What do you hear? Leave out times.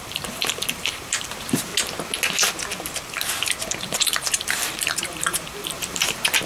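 A pet animal chewing food from a bowl, with many small, irregular wet clicks of its mouth.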